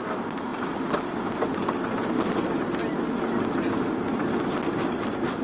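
Steady cabin noise inside a Boeing 737-900 rolling along the runway after landing: engine and wheel noise carried through the fuselage.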